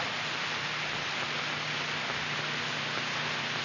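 Steady hiss of an old film soundtrack, with a faint low hum underneath. No impacts stand out.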